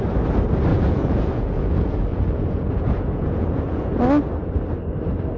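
Strong gusting wind buffeting the microphone of a camera on a moving motorcycle: a loud, uneven low rumble of wind noise that drowns out the engine.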